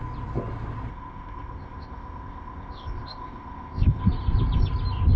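Narrowboat's engine running steadily under way, a low hum, with small birds chirping from about three seconds in. An uneven low rumble grows from about four seconds in.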